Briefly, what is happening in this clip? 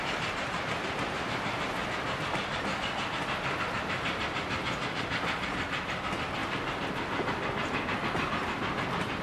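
Reading & Northern No. 2102, a 4-8-4 steam locomotive, giving off a dense, steady hiss and clatter of steam and machinery.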